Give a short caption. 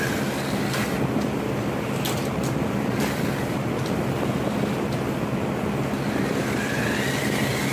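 Remote-control car's electric motor whining up and falling away again in pitch, several times, as it speeds up and slows while drifting across a hard floor, with a few short knocks. A steady low hum runs underneath.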